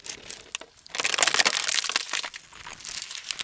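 Car tyre rolling over a plastic tray of small jelly cups, crushing and bursting them: a dense run of crackling and popping plastic. It is loudest from about a half to two seconds in, then thins to scattered crackles.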